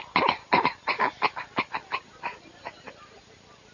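A handheld microphone being checked with a rapid run of short, sharp pops into it, about five a second at first, then slowing and fading out after about three seconds.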